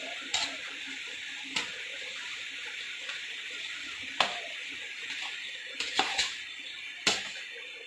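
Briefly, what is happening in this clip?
A mixing utensil knocking and scraping against a large steel pot as cooked biryani rice is turned into the masala.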